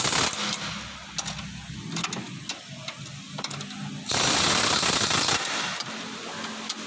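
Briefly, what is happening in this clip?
Impact wrench hammering in short bursts on the bolts of a car's upper engine mount.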